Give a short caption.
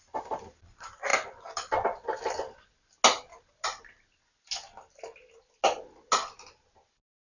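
Steel ladle stirring thin buttermilk kadhi in an aluminium kadai: faint, scattered short sloshes, drips and light scrapes as the liquid is lifted and poured back.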